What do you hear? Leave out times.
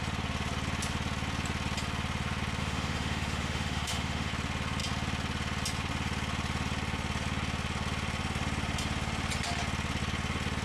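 A portable band sawmill's small gas engine running at a steady speed, with a few sharp knocks.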